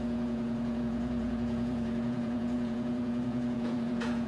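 Steady hum with a constant low tone, like an appliance or fan running in a small room, and one short click about four seconds in.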